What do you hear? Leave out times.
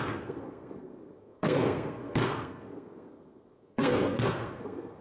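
Emperor Fireworks Nuclear Fusion Extreme 25-shot firework cake firing shot after shot.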